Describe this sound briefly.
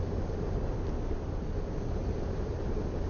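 Motorcycle engine running low and steady on the move.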